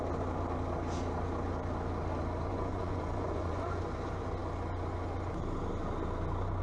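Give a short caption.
Diesel tipper truck engine running as the truck manoeuvres on the site.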